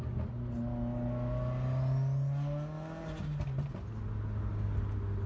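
2015 Subaru WRX's turbocharged FA20 flat-four through a catless J-pipe and single-wall axle-back exhaust, heard from inside the cabin. The engine pulls with its pitch slowly rising, falls away about two and a half seconds in, then settles into a lower, steady drone.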